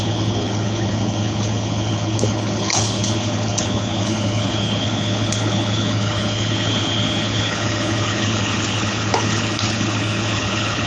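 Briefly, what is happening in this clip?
Emerson Control Techniques HD servo motor running with its shaft spinning: a steady hum under a high whine.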